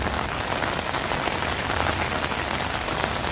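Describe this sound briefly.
Heavy rain falling steadily.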